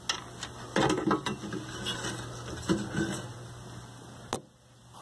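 Scattered clicks and rattles of the high-voltage cage on a 1973 Admiral hybrid colour TV chassis being unlatched and opened by hand, over a faint low hum. A single sharp click about four and a half seconds in, then near silence.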